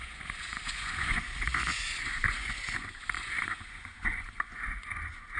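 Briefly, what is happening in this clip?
Skis sliding and scraping over groomed snow, with wind on the body-worn camera's microphone and scattered knocks and clicks.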